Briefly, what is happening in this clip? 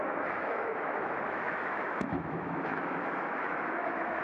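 Ice hockey rink sound at ice level: a steady rushing noise of skating and the arena.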